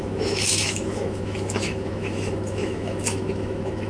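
Table knife cutting through baked pastry and scraping on a ceramic plate: one short scrape about half a second in, then a few faint ticks, over a low steady hum.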